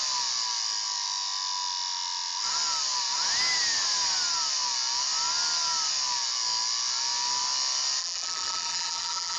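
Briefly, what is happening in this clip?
Vacuum cleaner's brushed universal motor, fed from a variac straight to its brushes, running with a rushing hiss and a whine that swings up and down in pitch several times as its speed changes.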